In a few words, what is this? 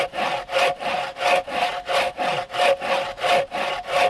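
hand saw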